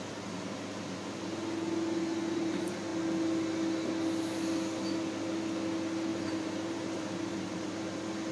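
Steady hum of a household appliance's electric motor, holding one pitch throughout and getting louder about one and a half seconds in.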